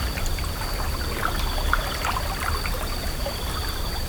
Lake shore, Kariba Lake, Sinazongwe, Zambia - listening to a full lunar eclipse over the lake....
Southern Province, Zambia, July 2018